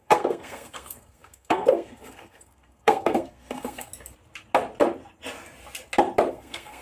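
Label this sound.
plastic bottle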